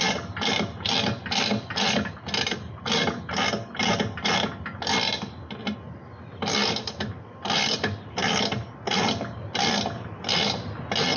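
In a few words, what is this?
ratchet wrench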